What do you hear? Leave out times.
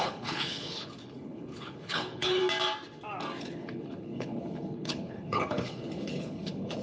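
Irregular metallic clinks and knocks as bolts and nuts are taken off and refitted on a small steel trailer frame, over a steady low background noise.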